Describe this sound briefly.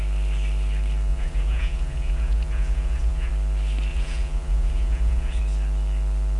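Loud, steady electrical hum with a buzzy stack of overtones, unchanging throughout.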